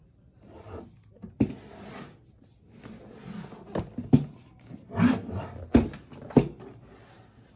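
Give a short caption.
Hands handling a rigid cardboard presentation box: the palms rub and slide over its surface, and the box knocks and thumps several times as it is tipped up, turned over and set back down on the table.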